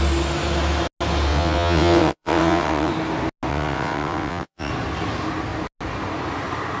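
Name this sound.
machine engine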